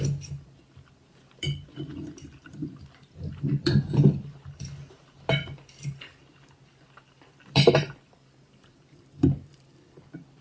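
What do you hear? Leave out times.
Chewing and the knife and fork working on a ceramic plate while steak is cut and eaten.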